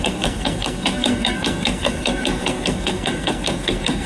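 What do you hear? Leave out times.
Clock ticking: a fast, even train of sharp ticks that runs on without a break, the ticking track of a countdown timer.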